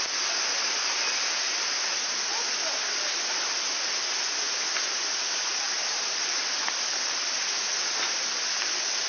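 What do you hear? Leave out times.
Steady high-pitched chorus of summer insects.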